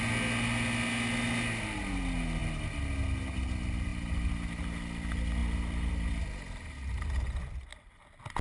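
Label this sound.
aircraft engine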